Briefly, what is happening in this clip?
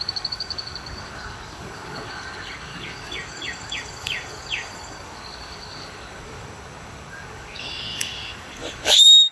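Spring birdsong from several birds.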